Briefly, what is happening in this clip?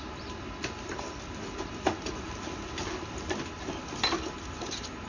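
A few scattered light clinks and knocks as blacksmith tongs move steel in a charcoal forge fire, over the faint steady hum of the forge's electric blower.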